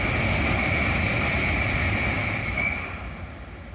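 Shinkansen bullet train passing at speed: a loud, steady rushing noise with a high whine on top, fading away from about three seconds in as the last cars go by.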